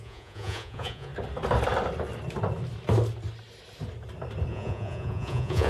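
A wooden table saw stand on casters being pushed across wooden floorboards: wheels rolling, with scattered knocks and rattles from the stand and saw, and a sharp knock about three seconds in.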